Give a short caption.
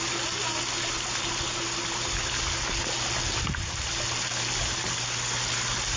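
Running water trickling and splashing steadily into a pond, with a low steady hum underneath.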